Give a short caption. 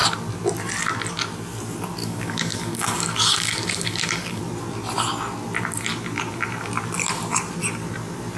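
Kitten crunching dry kibble from a plastic bowl, in irregular bursts of chewing.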